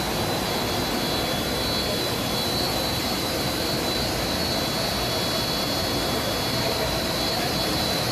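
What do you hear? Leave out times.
A plastic blown-film co-extrusion line (FK/BFS-55/65/55-1400-TS) running. It makes a steady machine-hall rush of noise with a few high, steady whining tones on top, unchanging throughout.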